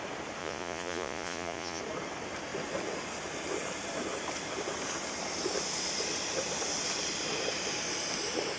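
Steady rush of water and wind from a boat under way, with a hiss that grows a little brighter in the middle.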